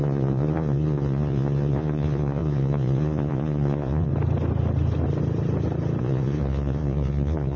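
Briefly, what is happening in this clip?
Vehicle engine running steadily while cruising along a road, with road and wind noise.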